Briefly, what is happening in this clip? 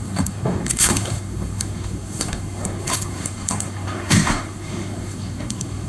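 Scattered light clicks and taps of hands handling a laptop LCD panel and the plastic lid around it.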